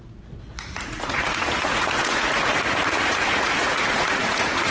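Audience applauding: clapping breaks out about a second in and quickly swells into steady applause.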